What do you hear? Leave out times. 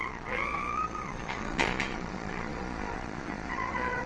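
JCB backhoe loader's diesel engine running steadily as the machine drives.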